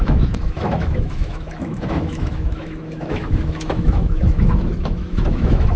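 Wind buffeting the microphone on an open boat on choppy water, with a steady low hum underneath and scattered small knocks and splashes.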